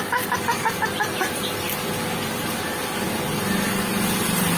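A hen clucking: a quick run of about eight short clucks in the first second and a half, then it stops.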